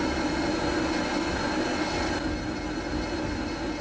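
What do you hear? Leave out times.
Wabeco D6000 lathe parting off a steel fixture: the parting tool cuts with a steady shrill noise and a high ringing tone over the running lathe.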